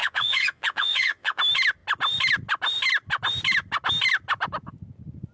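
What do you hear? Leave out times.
Gray francolin calling.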